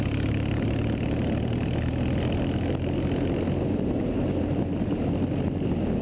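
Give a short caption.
BMW R1100GS boxer-twin engine running steadily at road speed, under a heavy rush of wind on the microphone.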